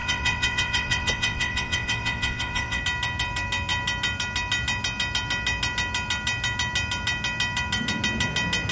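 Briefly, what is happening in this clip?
Vintage mechanical railroad crossing bell ringing fast and steadily, a rapid even run of metallic strokes that never slows. It is warning that a train occupies the crossing.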